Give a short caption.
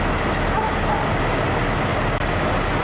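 Fire engine's diesel engine running steadily at idle, a constant low hum and rumble.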